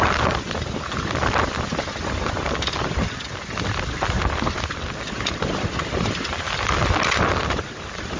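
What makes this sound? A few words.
wind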